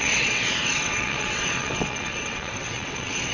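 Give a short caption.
Helicopter running, loud and steady: the dense noise of its rotor and engine with a high whine held at one pitch.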